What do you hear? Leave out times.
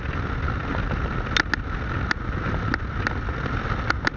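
Motorcycle riding at speed: steady wind rush on the microphone over the engine's drone.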